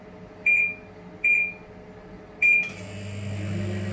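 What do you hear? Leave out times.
Commercial Panasonic microwave oven.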